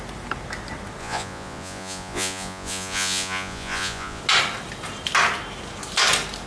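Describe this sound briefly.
Scattered sharp clacks and rattles of a plastic cable drag chain's links knocking against a slotted galvanized steel tray as the chain is handled and laid into it, over a steady low hum.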